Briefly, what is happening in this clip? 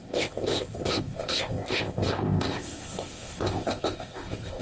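A spatula stirs and scrapes diced carrots, potatoes and green beans in a wok over sizzling oil, in quick runs of scrapes and knocks against the metal. After a short break the vegetables sizzle and hiss more steadily.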